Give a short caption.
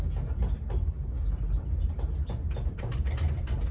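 Traction elevator car travelling down.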